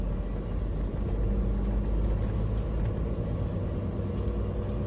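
Volvo VNL 860 semi truck heard from inside the cab while driving: a steady low engine drone over road and tyre noise.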